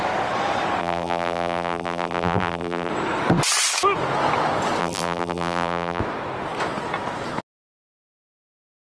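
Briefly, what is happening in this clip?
Truck-yard sound of diesel semi-trucks running.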